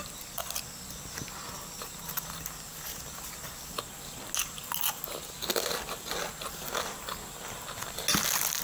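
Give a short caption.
Eating sounds: a spoon and fork clinking and scraping on a plate of fried rice, with chewing and crunching.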